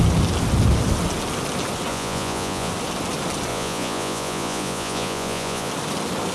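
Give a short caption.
Steady rain falling on a tin roof.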